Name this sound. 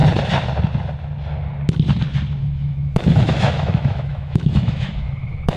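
firework cake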